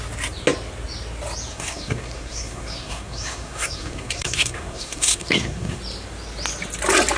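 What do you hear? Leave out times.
Water splashing and sloshing as green bell peppers are washed by hand in a stainless steel bowl.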